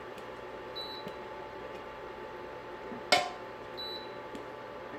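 Copper Chef induction cooktop giving short high beeps about every three seconds, its signal that the pot has been lifted off and heating has stopped, over a steady hum. Metal tongs clack once against the pot about three seconds in, the loudest sound.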